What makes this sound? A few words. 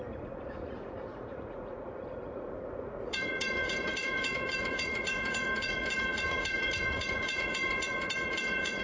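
crossing bell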